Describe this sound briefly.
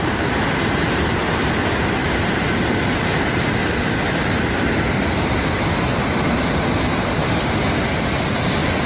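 Loud, steady rush of river whitewater pouring through dam gates.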